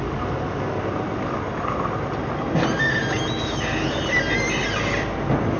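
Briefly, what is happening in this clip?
Forklift working close by: its engine running steadily.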